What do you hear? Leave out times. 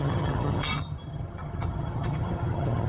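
Heavy-duty tow truck running while its hydraulic underlift is worked, a steady low rumble.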